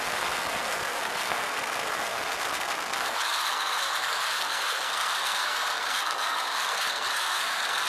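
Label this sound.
rocket motor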